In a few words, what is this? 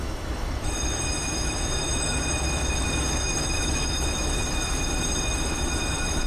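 warning bell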